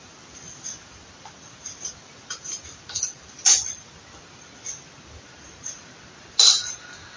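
Light taps, scrapes and clicks of a craft stick and a small plastic eyeshadow pot being worked over a clear plastic slime tub as the powder is scraped out, with two sharper plastic clicks, one about three and a half seconds in and one near the end.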